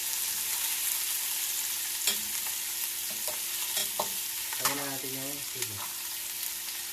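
Onions, lemongrass and chilies sizzling as they sauté in a little oil in an aluminium pot, with a long metal slotted spoon stirring and scraping through them and clicking against the pot a few times.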